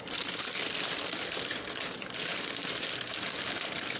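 A person chewing a cotton candy grape close to the microphone, a run of small crackles and clicks.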